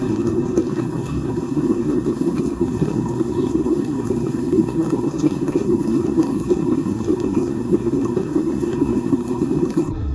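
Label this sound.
electric kettle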